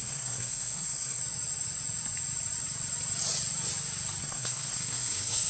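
Insects keep up one steady high-pitched whine over a steady low rumble, with a few faint clicks in the second half.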